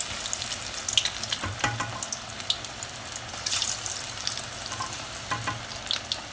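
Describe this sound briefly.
Batter-coated cauliflower deep-frying in hot oil in a steel kadai: steady sizzling, with occasional sharp clicks and pops.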